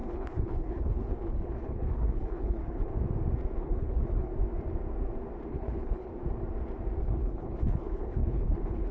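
Steady low rumbling background noise with a faint steady hum, with no distinct events.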